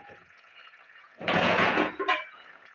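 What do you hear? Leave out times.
A pot of tomato-based sauce with fried tilapia and zucchini simmering, a steady fine bubbling with many small pops.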